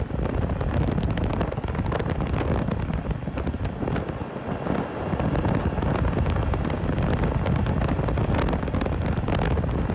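Wind buffeting the microphone, a loud, continuous rumble that surges and dips irregularly.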